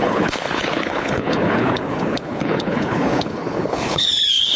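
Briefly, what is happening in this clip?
Blackboxx Bellabomba firecrackers with a pre-burner going off: a continuous hissing crackle cut by sharp cracks.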